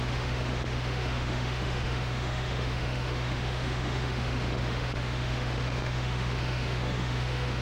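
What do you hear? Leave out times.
Steady hiss with a low, constant hum underneath, the background noise of an old film soundtrack, with a few faint clicks.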